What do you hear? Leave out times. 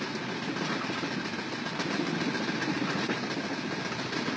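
Steady running noise of a moving train, its wheels rolling on the rails.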